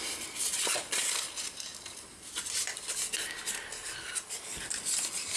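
Hands folding and creasing brown cardstock along its score lines: paper rustling and rubbing, with a few short crackles about a second in and again near the end.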